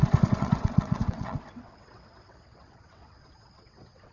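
Small single-cylinder engine of a wooden long-tail river boat running with a rapid, even low putter, then cutting off abruptly about one and a half seconds in.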